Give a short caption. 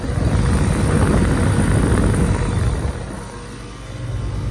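2021 OxBox heat pump outdoor unit running in heat mode: a steady mechanical hum from the compressor and condenser fan.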